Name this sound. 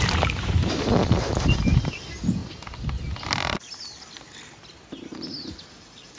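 birds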